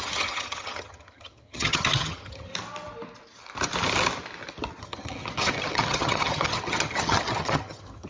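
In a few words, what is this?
food wrapper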